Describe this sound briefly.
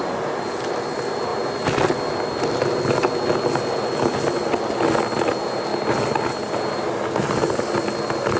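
Vacuum cleaner running, its crevice tool sucking up confetti-like debris from a shag carpet, with rattling clicks of bits going up the hose.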